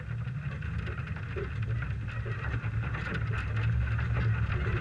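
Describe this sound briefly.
Rumble of a 1998 Toyota 4Runner's engine and running gear as it drives slowly over a dirt motocross track, heard through a hood-mounted camera.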